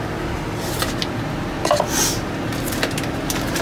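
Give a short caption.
Kitchen handling noises: a few sharp knocks and clicks as popcorn bowls are taken out and set down.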